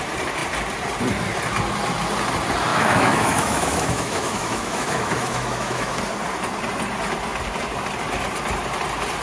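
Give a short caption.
Tinplate toy electric trains running on three-rail metal track.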